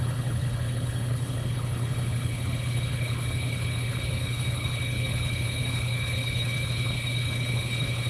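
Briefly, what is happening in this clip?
100-year-old Brown & Sharpe No. 1 cylindrical grinder running with a steady low hum, its wheel taking light dry spark-out passes on the workpiece.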